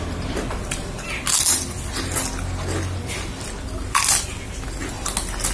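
Fried papad being bitten and chewed close up: crisp crunches, three loud ones spaced about two seconds apart, with lighter crackling between.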